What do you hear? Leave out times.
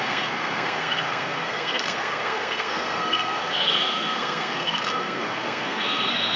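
Steady running noise of a WAG-5 electric locomotive and its coaches rolling slowly on the track.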